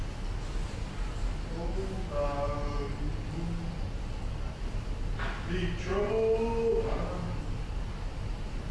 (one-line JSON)
{"title": "E. Bronson Ingram Studio Arts Center, Nashville, TN, USA - inside an office with HVAC", "date": "2020-03-16 14:27:00", "description": "recording from inside an office with the custodial staff whistling", "latitude": "36.14", "longitude": "-86.81", "altitude": "169", "timezone": "America/Chicago"}